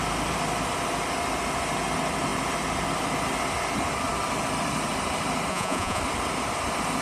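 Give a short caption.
Sandvik DT820 drilling jumbo running steadily while its hydraulic booms are moved, a constant machine hum with a few steady whining tones over it.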